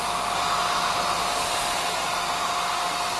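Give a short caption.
Rowenta hair dryer running steadily: an even rush of air with a thin steady tone running through it.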